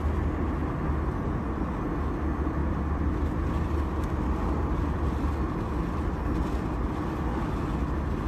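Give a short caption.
Road and engine noise inside a moving car's cabin: a steady low rumble under an even hiss.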